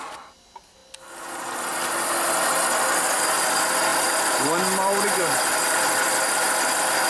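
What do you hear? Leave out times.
Metal-cutting band saw running, its worn blade cutting steadily through the hardened steel of a splitting wedge's head.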